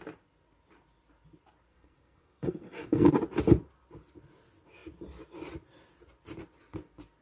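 Lid of a kraft cardboard box being fitted on and pressed down by hand: a loud scraping rub about two and a half seconds in, followed by lighter rubs and taps on the cardboard.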